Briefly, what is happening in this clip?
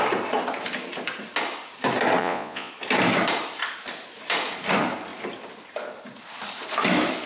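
Plastic washer fluid reservoir of a BMW E46 being worked back into its mount by hand: irregular plastic knocks, clicks and scraping, with the rustle of gloved hands.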